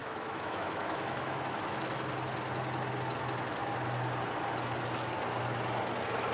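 Mitsubishi Fuso dump truck's turbo diesel engine idling, heard from inside the cab: an even rush with a steady low hum that comes in about a second in. A few clicks near the end.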